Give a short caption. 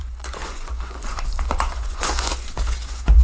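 Plastic wrap and foil wrappers of a 2019-20 Upper Deck hockey card box crinkling and tearing as the box is opened and its packs are pulled and ripped open.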